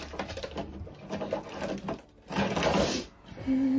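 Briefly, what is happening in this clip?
Handling and rummaging noises: a string of light clicks and knocks.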